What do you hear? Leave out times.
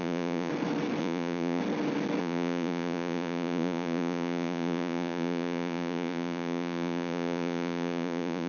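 Car accelerating away from a stop, heard from inside the cabin.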